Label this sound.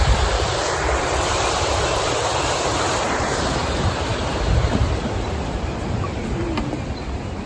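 wind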